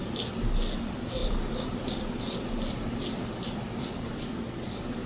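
Double-edge safety razor scraping through lathered stubble in short, quick strokes, about three a second. This is the crisp cutting sound of the razor "singing" as it shears the whiskers.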